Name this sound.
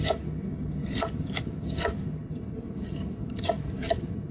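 knife chopping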